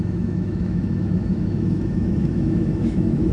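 Jet airliner cabin noise from a window seat as the plane taxis before takeoff: a steady low rumble of the engines and airframe, growing slowly louder.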